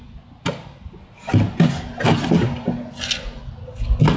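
Black plastic oil drain pan knocking and thumping on concrete as it is shoved into place under the motorcycle. The knocks come at irregular intervals, several of them sharp.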